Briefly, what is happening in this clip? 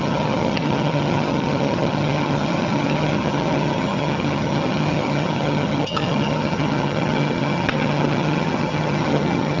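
A steady loud rushing noise with a few light clinks scattered through it, as of the metal stirring rod touching the large aluminium cooking pot.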